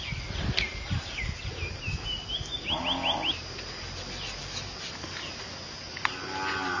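Birds chirping in quick high calls, over a steady high-pitched drone, with two short lower-pitched animal calls, one in the middle and one near the end, and a few low knocks at the start.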